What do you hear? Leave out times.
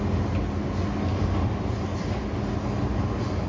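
Interior noise of an MTR M-Train metro car under way: a continuous rumble of the wheels on the rails with a steady hum running through it.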